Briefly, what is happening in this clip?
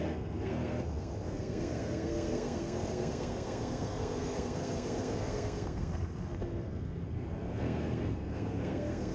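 Crate late model dirt race car's V8 engine at racing speed, heard from inside the car.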